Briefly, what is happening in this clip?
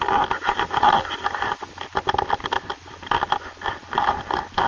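Muffled, irregular rustling and scraping from a harness-mounted camera rubbing against the pilot's jacket and harness as he moves.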